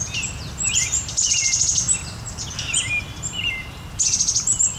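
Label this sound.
songbirds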